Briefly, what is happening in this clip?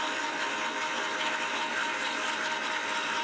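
An electric mixer grinder blends apple with sugar and water. First come a few clicks and knocks as the jar is handled.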